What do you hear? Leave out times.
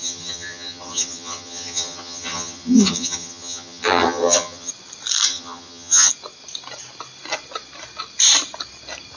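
Close-miked chewing and crunching of a rice-and-fish meal eaten by hand with raw lettuce: irregular crisp crunches, bites and wet mouth clicks.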